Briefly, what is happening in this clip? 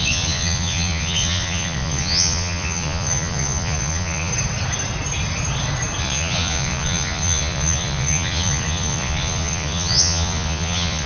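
Outdoor forest ambience.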